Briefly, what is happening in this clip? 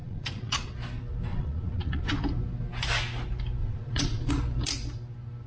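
Hand socket ratchet clicking in short, irregular runs as it snugs up the bolts joining the two halves of a Subaru EJ25 aluminium engine block, drawing the case halves together over wet RTV sealant.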